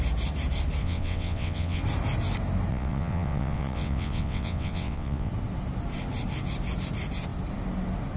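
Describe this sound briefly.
Old hacksaw blade scraping out the gaps between a starter motor armature's copper commutator segments, in rapid back-and-forth strokes. The strokes come in three spells with short pauses between.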